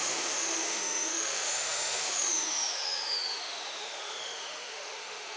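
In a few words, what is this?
cutoff saw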